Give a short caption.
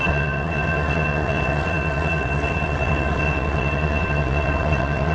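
Double-stack intermodal freight train rolling past at a level crossing, wheels rumbling and clacking over the rails.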